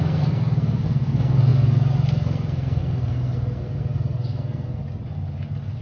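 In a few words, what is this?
engine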